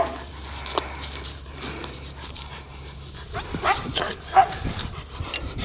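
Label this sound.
dog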